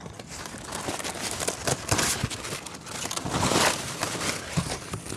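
Large teak leaves rustling and crinkling right against the microphone as a climber pushes up through the foliage, loudest about two and about four seconds in.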